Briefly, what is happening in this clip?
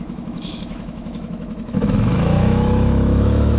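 Small outboard motor on a Solo Skiff, running under way while trolling.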